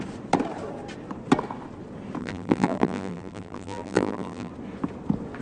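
Tennis rally: sharp racket-on-ball strikes about once a second, with fainter ticks between them.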